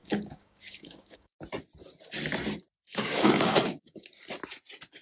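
Packaging being handled and opened: crinkling and rustling with scattered clicks, in two longer bouts through the middle.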